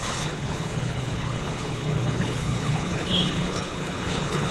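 Steady low rumble of vehicle engines running, with one brief high chirp about two-thirds of the way through.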